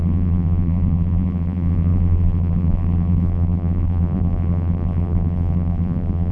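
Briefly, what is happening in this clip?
Steady low drone of a car's engine and tyre noise, heard from inside the cabin while driving along at a constant speed.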